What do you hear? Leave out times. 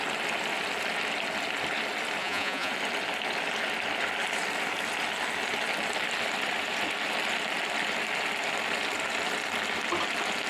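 Thick mustard-paste fish and eggplant curry bubbling and sizzling steadily in a non-stick frying pan as it cooks down.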